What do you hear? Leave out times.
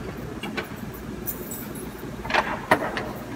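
Light clicks and rattles in a few short, irregular clusters over the quiet of a church, from someone moving close to the microphone.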